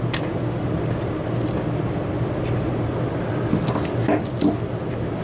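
Clicks and light taps of a small 3D-printer cooling fan being taken apart by hand as its impeller is pulled out of the frame, with a cluster of clicks about three and a half seconds in, over a steady low hum.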